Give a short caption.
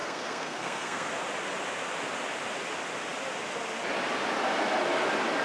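Steady rush of water pouring over a rocky cascade.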